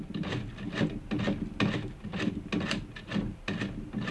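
A pink bar of laundry soap being grated on a flat metal hand grater, rasping back and forth at about three strokes a second.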